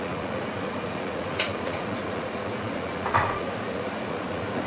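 Creamy paneer gravy simmering in a frying pan on a low flame, a steady sizzling bubble with ghee just spooned over the top. Two light spoon clicks come about one and a half and three and a half seconds in.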